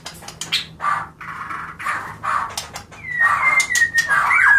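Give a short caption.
Caged songbird singing: bouts of fast, looping whistled notes, broken by short sharp chips and a few brief pauses.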